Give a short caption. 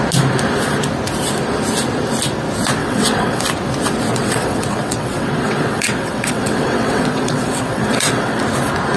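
Scattered small, sharp clicks and taps of a precision screwdriver bit on the screws of a plastic-bodied baitcasting reel as it is taken apart, with light handling of the reel. The clicks are irregular and faint, with two louder ones.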